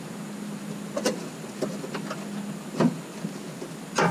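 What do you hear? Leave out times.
Sharp clicks and taps of a hard plastic air box panel and its fasteners being handled and fitted by hand in a wheel well.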